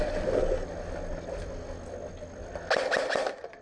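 A low steady rumble, then about three seconds in three or four sharp cracks in quick succession.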